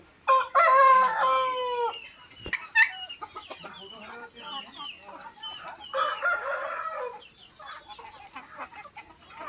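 Rooster crowing, one long call starting about half a second in and lasting over a second, and a second crow about six seconds in, with chickens clucking and short chirping calls in between.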